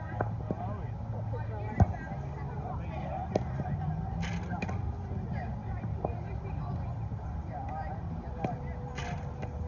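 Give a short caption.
Scattered sharp knocks of a cricket ball in a wicketkeeping drill: the ball struck off a rebound net and taken in the keeper's gloves.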